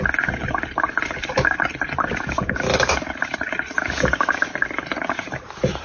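Bubbling from air blown through a straw into a tub of paint mixed for bubble painting: a continuous run of small gurgles and pops that dies away about five and a half seconds in.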